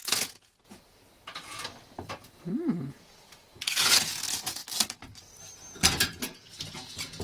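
Old sticky tape being picked and peeled off a rusty perforated sheet-metal panel with a pocket knife, with clicks and light knocks as the metal plates are handled. A longer rasping noise comes about three and a half seconds in.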